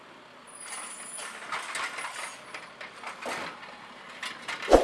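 Automated side-loader garbage truck working its mechanical arm to lift a wheeled bin: engine and hydraulic mechanism noise, with one sharp clank near the end.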